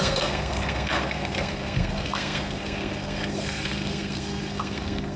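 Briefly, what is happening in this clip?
Ginger scallion sauce sizzling in a nonstick wok with water just added, stirred with a silicone spatula that gives a few soft scrapes and taps. The sizzle slowly dies down.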